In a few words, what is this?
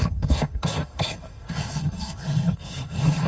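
hoof rasp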